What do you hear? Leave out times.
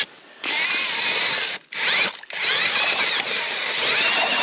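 Ice auger driven by a power drill, boring into the edge of an ice hole to widen it. It runs in a few short bursts, each spinning up with a rising whine.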